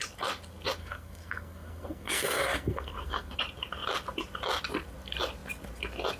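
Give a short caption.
Close-miked chewing and crunching of food.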